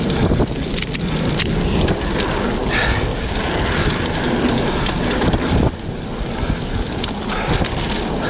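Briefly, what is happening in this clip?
Mountain bike ridden over a dirt singletrack, heard from a camera on the rider: wind buffeting the microphone and tyres rolling over dirt, with frequent clicks and rattles from the bike.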